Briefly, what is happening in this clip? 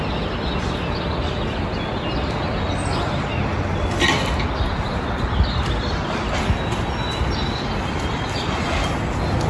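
Steady low outdoor rumble.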